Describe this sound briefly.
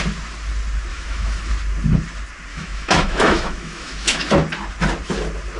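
Irregular clicks, taps and knocks of small objects and tools being handled on a workbench.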